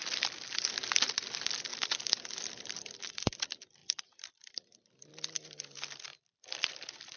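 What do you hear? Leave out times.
Loud close crackling and rustling of grass stems, dense with sharp clicks, as a kitten pushes its head through the grass right by the microphone.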